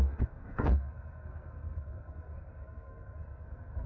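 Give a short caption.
ATV engine running on a snowy trail, easing off to a quieter steady run.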